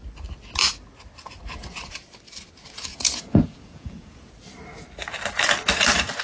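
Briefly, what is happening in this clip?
Handling noise from a 90 mm EDF fan unit's shroud being worked on by hand.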